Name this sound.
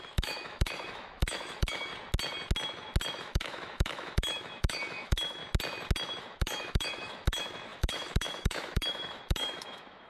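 gunfire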